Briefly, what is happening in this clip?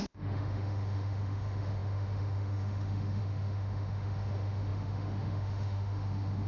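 A tour boat's engine drones steadily at a constant low pitch.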